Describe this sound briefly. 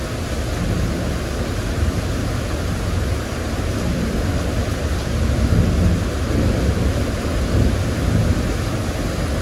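Heavy thunderstorm rain pouring steadily. Low rumbles of thunder swell up several times.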